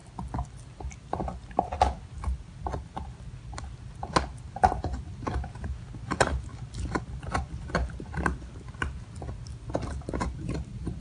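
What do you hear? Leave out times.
A dog gnawing on a large bone: irregular crunching and scraping of teeth on bone, with sharper cracks now and then.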